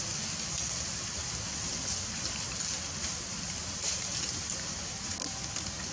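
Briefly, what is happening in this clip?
Outdoor ambience: a steady high hiss with scattered small clicks and crackles.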